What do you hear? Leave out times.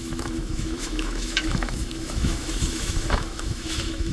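Electric hunting bike being ridden over rough ground: a steady electric motor hum with tyre and wind rumble.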